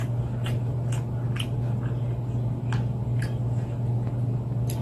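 Close-miked eating sounds: a series of short, soft clicks and squishes from chewing and from a utensil dipping a boneless chicken wing into a plastic cup of ranch, over a steady low hum.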